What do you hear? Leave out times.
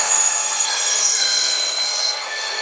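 Handheld router spinning a 1/4-inch two-flute spiral bit, routing a jack-o'-lantern face out of a wooden box along a plywood template, its high whine wavering in pitch as the bit bites into the wood.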